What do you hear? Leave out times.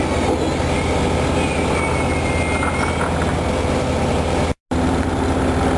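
Construction machinery running steadily.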